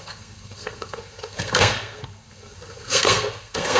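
A cheap plastic universal travel adapter pushed into a power-strip socket and handled: two sharp plastic clicks, about a second and a half apart, with a few fainter ticks.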